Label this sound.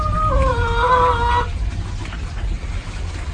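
chicken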